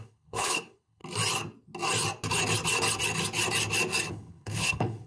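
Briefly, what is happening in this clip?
Abrasive sharpening stone on a guided-rod jig scraping along the steel of an old mortising axe.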